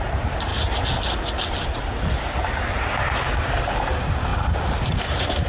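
A dog nosing and digging in crusty snow, with the snow crunching and scraping and his metal collar tags jingling in short clusters about half a second in and again near the end, over a steady low rumble.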